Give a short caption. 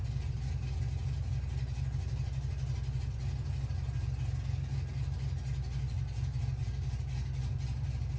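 Chevy Nova's engine with a freshly fitted Quick Fuel Brawler carburetor, running at a steady idle.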